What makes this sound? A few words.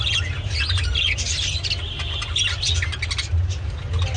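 budgerigar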